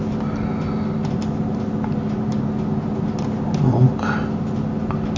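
Scattered light clicks of a computer mouse and keyboard, a dozen or so spread irregularly, over a steady low hum.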